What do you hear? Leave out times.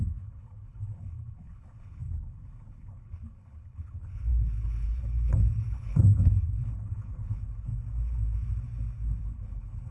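Outrigger canoe under paddle, heard from a camera on the hull: wind buffeting the microphone in an uneven low rumble over the hiss of water. A few sharp knocks cut through, the loudest late on.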